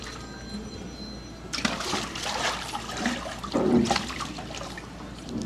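Water sloshing and splashing in a baptism tank as a person steps in and lowers into it, for a couple of seconds starting about two seconds in.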